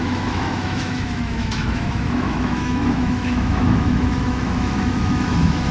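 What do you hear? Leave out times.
Aimix 750-liter concrete mixer pump running steadily, a constant machine drone with a steady hum, broken by scattered short knocks and clatter.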